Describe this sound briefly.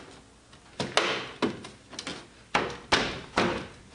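Subaru Forester's plastic front grille being pressed and knocked into its mounting clips by hand: a series of about ten sharp plastic clunks and snaps, each with a short ring.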